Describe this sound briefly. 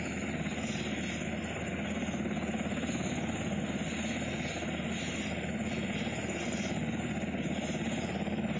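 UH-60 Black Hawk helicopter running steadily on the ground at idle, its twin turboshaft engines and turning main rotor making a loud, even noise.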